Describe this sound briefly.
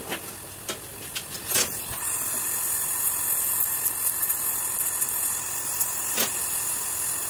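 LPG gas torch flame hissing steadily as it melts aluminum filler rod into a cast aluminum casing, with scattered sharp pops.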